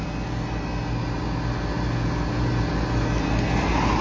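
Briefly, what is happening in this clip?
2004 Goodman PHK036 3-ton packaged heat pump running in cooling mode: a steady hum from the compressor with the rush of air from its condenser fan.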